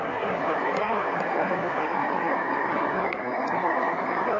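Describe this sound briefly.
Rushing water of a river rapid heard close to the surface, a steady even noise, with a few faint clicks.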